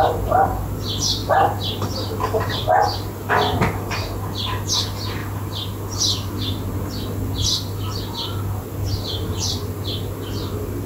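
Small birds chirping faintly and repeatedly in a garden. A dog barks in a quick run of about five at the start, then a few single barks over the next four seconds.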